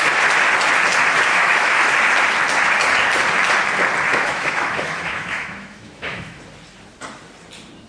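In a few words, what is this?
audience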